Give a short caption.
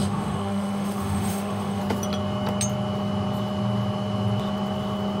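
Steady low hum with a faint high whine.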